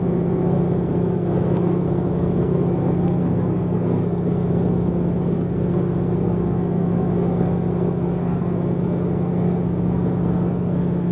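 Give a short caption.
Single-engine bush plane's engine and propeller droning steadily in flight, heard inside the cabin, with a strong low hum.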